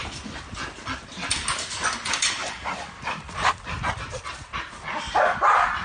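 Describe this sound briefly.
American bully dogs in wire kennel runs barking and whining in short bursts.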